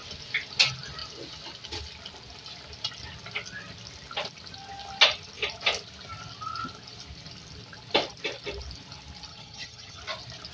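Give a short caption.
Chicken pota frying in hot oil in a clay karahi.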